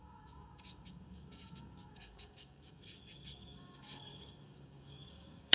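Highlighter marker scratching and squeaking on paper in short strokes as ticks and a word are written, then one loud finger snap near the end.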